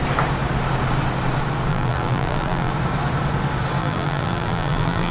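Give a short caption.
Steady low drone of an idling engine.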